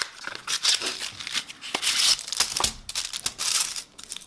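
A Schogetten chocolate bar's cardboard box being opened and its foil-wrapped bar pulled out and pressed flat: a dense run of crinkling, rustling foil and cardboard with many small crackles.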